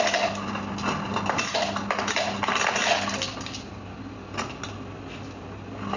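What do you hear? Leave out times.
Ice clattering out of a refrigerator's ice dispenser into a glass.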